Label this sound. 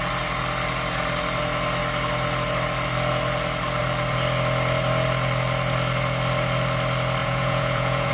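milling machine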